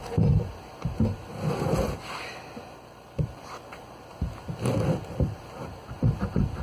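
Wooden framing boards knocking and thudding irregularly as they are handled and fitted together, with a quick run of knocks near the end.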